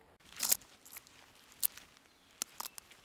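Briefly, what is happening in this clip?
Footsteps crunching through dry leaves and snapping twigs and brush, in a handful of irregular bursts.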